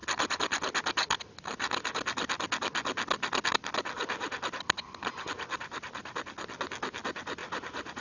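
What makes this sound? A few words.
magnesium fire starter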